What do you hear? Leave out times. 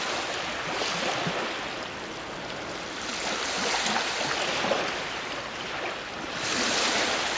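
Ocean surf breaking on a shore.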